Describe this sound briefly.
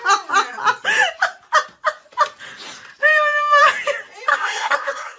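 People laughing in short repeated bursts.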